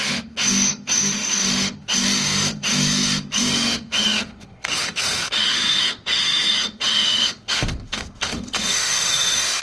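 Handheld power drill with a twist bit boring through painted steel, run in short stop-start bursts on the trigger, about two a second, with a steady high whine from the bit. The last burst runs for about a second.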